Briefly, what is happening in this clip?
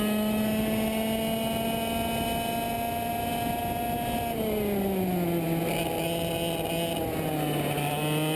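100cc go-kart's two-stroke single-cylinder engine running hard through a lap.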